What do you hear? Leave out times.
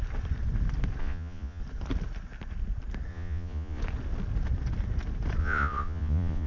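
Wind buffeting an action camera's microphone on a mountain bike descent, over the tyres on dirt, with scattered knocks and rattles from the bike on rough ground.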